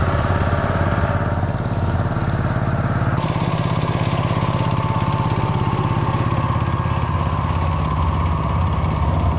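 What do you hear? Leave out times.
Two-wheel walking tractor's single-cylinder diesel engine running steadily as it pulls a loaded trailer.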